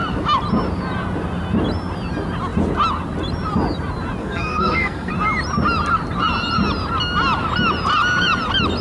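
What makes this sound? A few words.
goose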